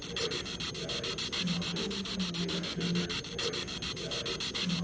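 Amplified camera-mic recording played back as a claimed Class A EVP of a voice saying "he's here": dense scratchy crackle of about ten ticks a second, with short low hum-like tones that come back about every three seconds.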